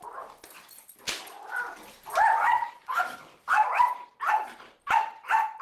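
Small dog barking at a glass door in a rapid series of short barks, about two a second, starting about two seconds in after some quieter sounds.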